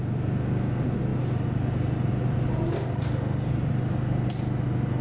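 A steady, loud, low-pitched hum, with a few faint clicks about every second and a half.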